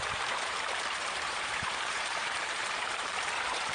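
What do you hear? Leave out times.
Hundreds of catfish churning and splashing at the water's surface as they crowd onto a heap of feed: a steady wet splashing and slapping made of many small splashes.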